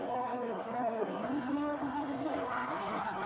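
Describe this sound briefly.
Voices chanting in long, held tones that bend and glide in pitch.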